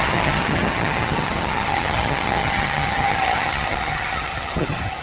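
Electric limited express train running past on the line: a loud steady rush of wheel and running noise with a whine that falls slowly in pitch, and a low thud near the end.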